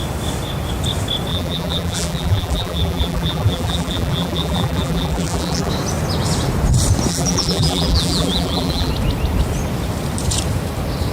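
Songbirds singing: a long, even trill of high repeated notes, about five a second, for the first half, then a quick run of falling notes. A few low thumps come in the middle.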